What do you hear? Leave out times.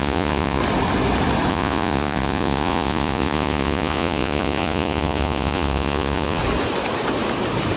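Heavy rain falling steadily on an umbrella, mixed with the steady rush of a rocky mountain river in spate.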